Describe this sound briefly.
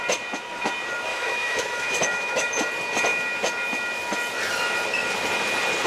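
A diesel-hauled suburban passenger train passes close by.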